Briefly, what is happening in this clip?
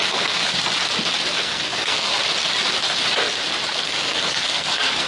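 Heavy hail mixed with rain falling steadily: a dense, loud hiss made of countless small hailstone impacts pattering on the ground, foliage and the water of a swimming pool.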